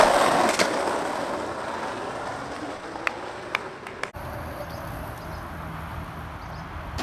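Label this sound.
skateboard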